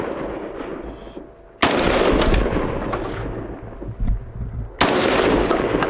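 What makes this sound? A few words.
rifle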